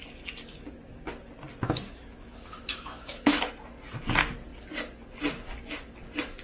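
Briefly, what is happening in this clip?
Cajun-style boiled crawfish being cracked and peeled by hand, with chewing: an irregular run of shell crackles and clicks.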